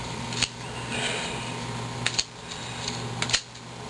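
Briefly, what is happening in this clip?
2011 Topps baseball cards being picked up off a table and flipped through by hand: light rustling and sliding of card stock, with three sharp clicks as cards snap against each other.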